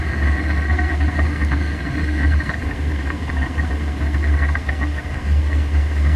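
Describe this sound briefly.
Underwater sound picked up by a submerged camera: a steady deep hum under a fast, crackling buzz.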